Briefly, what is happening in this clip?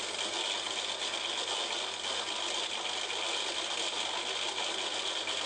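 Metal clicks and knocks as a power-tool armature is fitted and clamped in a lathe chuck.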